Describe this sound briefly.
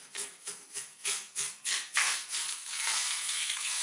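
Cut section of a wooden arched door frame being torn loose from its polyurethane foam.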